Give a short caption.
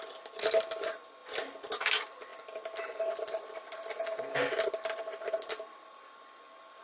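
Screwdriver undoing screws and the sheet-metal cover of a switch-mode power supply case being worked loose: irregular metallic clicks, taps and scrapes, with small screws set down on the bench, over a faint steady hum.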